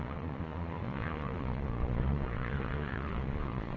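A steady low rumble with a faint wavering hum. A few faint high chirps come in the middle.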